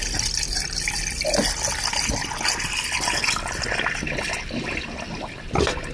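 Coolant trickling and hissing out of an opened bleed valve on a Porsche Panamera's cooling system as trapped air is bled off, with small clicks and a sharp knock about five and a half seconds in.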